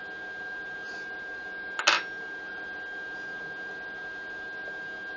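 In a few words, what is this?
air tool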